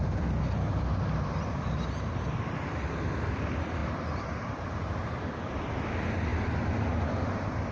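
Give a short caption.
Road traffic.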